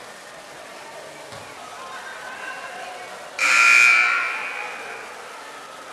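Gym scoreboard buzzer sounding once, a blaring two-tone blast that starts suddenly about three and a half seconds in and lasts about a second before dying away in the hall's echo. Crowd chatter goes on underneath.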